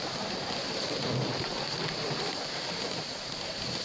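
A dog sled gliding over a packed snow trail: a steady hiss of the runners sliding on the snow, with a few faint scattered ticks.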